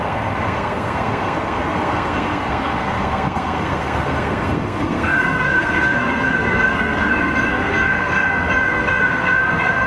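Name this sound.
crossing bell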